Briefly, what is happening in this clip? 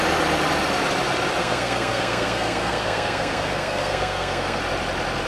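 A 2016 Chevrolet Corvette Stingray's 6.2-litre V8 running as the car drives.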